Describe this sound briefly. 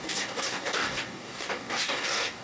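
Tarot deck being shuffled by hand.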